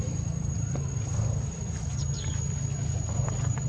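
Outdoor forest ambience: a steady low rumble under a constant thin high-pitched whine, with a few faint high chirps about two seconds in and some soft ticks near the end.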